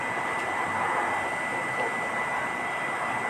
224台灣新北市瑞芳區大埔路錢龍新城 - Silence community
place:
Where I live with my wife, people here is nice; the main street 大埔路(Da-pu Rd.) have most stores which provide our living, includes post office and 7-11.
But the site I take this recording, which is my rented house, doesn't have any stores in the community, and very, very quiet, that you can heard it from the recording I take.
recording:
Almost soundless, you can say, for myself, I can heard a weaken bird's call at the mountain side in the background when I taking this recording.
situation:
A carless night, and none is outside, everybody nearby is staying home doing their business, which is TV watching, or net-surfing through the smart phone.
臺灣, September 2022